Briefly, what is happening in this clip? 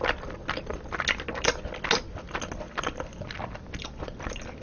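Close-miked mouth sounds of chewing rice mixed with spicy marinated cockles: a steady run of wet clicks and smacks.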